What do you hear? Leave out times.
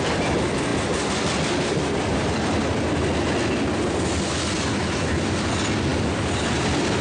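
Freight train cars rolling past close by: a steady rumble of steel wheels on rail with clickety-clack as the wheels cross rail joints.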